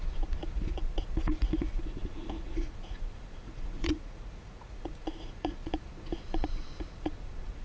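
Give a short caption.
Handling noise from styrofoam cups and a potted seedling being moved about on a table: scattered clicks, knocks and rubbing.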